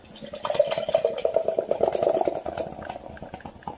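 Carling lager poured from a can into a glass, starting about half a second in as quick gurgling pulses that fade out near the end as the glass fills.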